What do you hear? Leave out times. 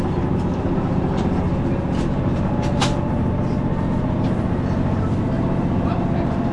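Steady rumble of a train running, heard from inside the passenger car.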